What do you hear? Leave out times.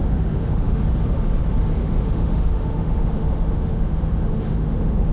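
Steady road and engine noise inside a vehicle's cab at highway speed.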